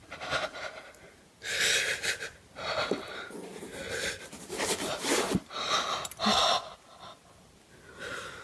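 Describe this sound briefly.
Irregular soft rustling and handling noises as a microphone, its shock mount and the foam-lined case are picked up and moved.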